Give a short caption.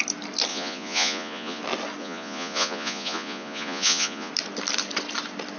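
Crisp fuchka (pani puri) shells cracking and crunching as they are broken open and bitten, in short, irregular crunches, with chewing between them.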